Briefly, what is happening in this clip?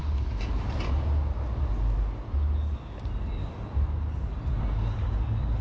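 City street ambience with a heavy, uneven low rumble and the noise of passing traffic.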